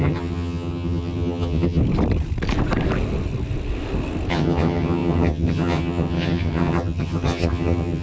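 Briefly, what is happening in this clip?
Wind buffeting the microphone while a mountain bike rolls fast along a dirt flow trail, with the tyres rumbling on the packed dirt and knocks and rattles as the bike goes over the bumps and berms.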